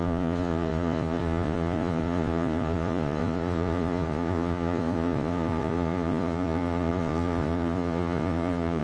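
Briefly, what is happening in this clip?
Cabin noise of a Bombardier CRJ-200 in its climb after take-off, heard from a window seat: a steady rush of airflow and its two rear-mounted General Electric CF34 turbofans.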